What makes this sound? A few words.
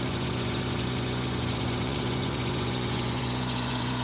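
engine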